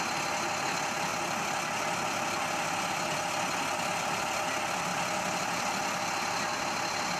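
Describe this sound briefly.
Railroad crossing bell ringing steadily at a gated level crossing.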